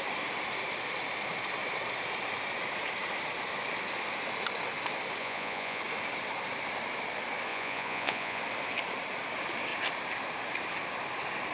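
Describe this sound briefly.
Shallow woodland stream rushing and splashing over stones, with a small waterfall, in a steady unbroken wash of water noise.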